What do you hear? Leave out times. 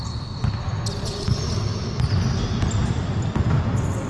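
Basketball bouncing on an indoor court floor and players' sneakers squeaking in many short, high-pitched chirps, in a large echoing gymnasium.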